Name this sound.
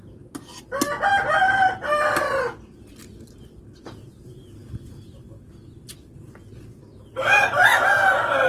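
rooster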